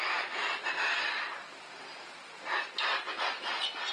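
A breathy rush of noise for about a second and a half. After a short pause comes a run of light clicks and knocks, one sharper than the rest, as the Wisconsin THD engine's cylinder head is handled and brought down over the block.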